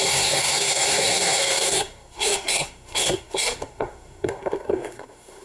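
Cordless drill/driver running steadily for about two seconds, driving a screw through a figure-eight fastener into a wooden tabletop. It is followed by a few short, sharp bursts and then light knocks that fade out.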